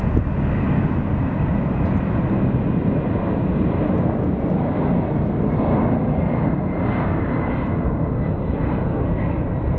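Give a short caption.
Boeing 747's four jet engines at takeoff thrust: a loud, steady roar as the airliner runs down the runway, lifts off and climbs away.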